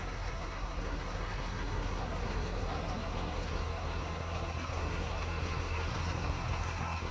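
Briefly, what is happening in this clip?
1995 GMC TopKick truck engine idling steadily, a deep, even drone.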